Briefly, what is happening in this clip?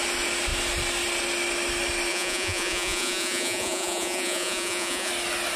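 Lydsto W2 robot vacuum running.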